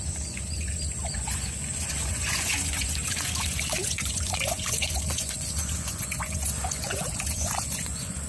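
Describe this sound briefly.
Water trickling and dripping out of a woven bamboo fish trap as it is lifted from a shallow pool, with small splashes.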